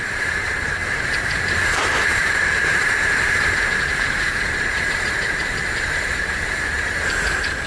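Puff adder hissing in defence, the hiss swelling about two seconds in and easing off over the next couple of seconds. A steady high-pitched tone runs underneath.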